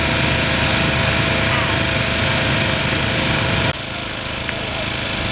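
Small gasoline engine of a portable hydraulic rescue-tool power unit running steadily. The sound drops abruptly to a quieter level about four seconds in, with a few faint clicks near the end.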